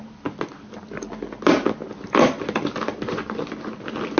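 Cardboard advent calendar doors being pressed open and foil-wrapped puzzle pieces crinkling in the hand. There are scattered small clicks and crackles, with sharp cracks about one and a half seconds in, again shortly after, and near the end.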